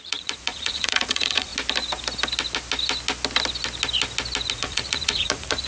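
Rapid tiny hammering, a quick run of light sharp taps at about six a second, from the Twiddlebugs' little house.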